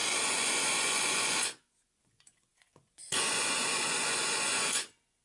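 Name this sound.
soldering torch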